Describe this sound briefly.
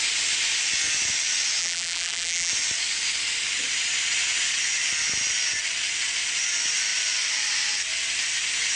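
Electric angle grinder running steadily with its disc on the weld of a stainless steel pipe joint, a harsh continuous grinding hiss.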